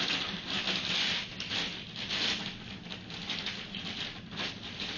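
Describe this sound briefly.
Papers and packaging being handled at a table by gloved hands.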